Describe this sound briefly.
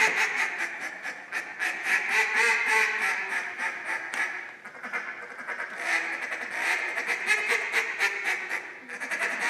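Duck call blown by a contest caller, imitating a live duck: strings of quacks mixed with fast clicking chatter, going on almost without a break, with a few short pauses.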